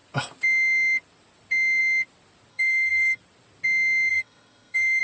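2010 Toyota Prius dashboard chime beeping five times, evenly, about once a second, each a steady high beep lasting about half a second, while the maintenance-required reminder is being reset with the trip button held and the power button pressed.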